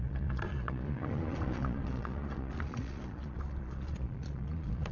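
Handling noise and light plastic clicks as a three-prong charger plug is pushed into an extension cord's socket, with two sharper clicks near the end, over a steady low hum.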